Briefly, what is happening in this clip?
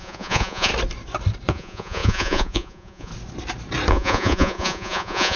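Cardboard card boxes and wrapped trading-card packs being handled: irregular taps, knocks and short rustles as the packs are pulled out of the boxes and stacked.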